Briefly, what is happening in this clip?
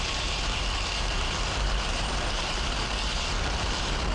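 Steady, loud drone of heavy engines and machinery, with a constant hiss higher up and no change throughout.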